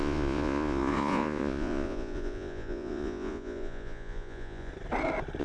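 KTM supermoto's engine running steadily as the rider wheelies, with a quick rev up and back down about a second in and more revving near the end.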